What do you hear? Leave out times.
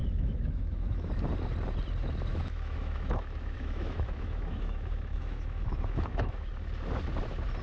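Vehicle driving over a rough, muddy dirt track: a steady low rumble with many short knocks and rattles as it jolts over the ruts, and wind buffeting the microphone.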